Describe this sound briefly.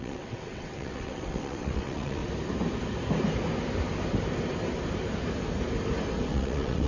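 Moving passenger train running on the track, its wheels rumbling and clattering over the rails as heard from the coach's open doorway.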